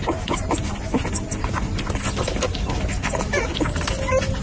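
Four-week-old puppies suckling at their mother: quiet, irregular wet clicks and smacks, with a short faint whine near the end.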